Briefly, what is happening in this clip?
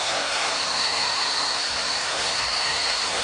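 Chainsaw cutting into stacked wooden blocks. Its high whine sags again and again as the chain bites and picks up in between.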